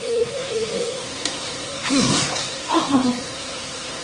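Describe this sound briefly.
Vacuum cleaner running steadily: a constant motor whine over the rush of air through its suction tube.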